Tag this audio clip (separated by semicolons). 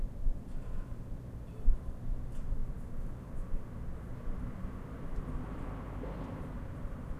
ambience; city; covid; curfew; downtown; field-recording; lockdown; quebec; quebec-city; soundscape